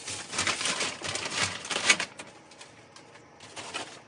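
Rustling and light clatter as things are rummaged through in plastic bags and boxes, busy for the first two seconds and then quieter.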